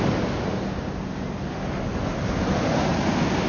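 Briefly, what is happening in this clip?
Steady rush of ocean water and small surf right at the microphone, with some wind on the microphone.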